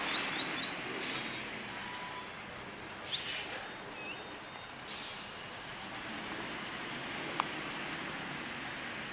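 Songbirds chirping in short, high, repeated notes over steady outdoor background noise, with a single sharp click about seven and a half seconds in.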